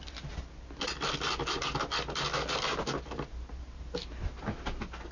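A hand tool turning screws into a motocross bike's rear subframe: a burst of rapid scratching and clicking about a second in, lasting about two seconds, then a few single clicks.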